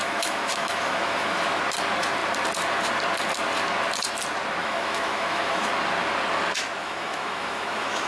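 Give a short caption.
Scissors snipping along the shell of a mantis shrimp: irregular sharp clicks and crunches as the blades cut through the hard segments, over a steady background hum.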